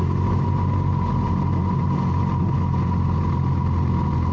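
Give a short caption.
Motorcycle engine running at steady revs.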